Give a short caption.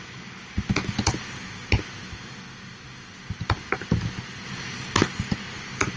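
Typing on a computer keyboard: sharp key clicks in short irregular bursts with pauses between.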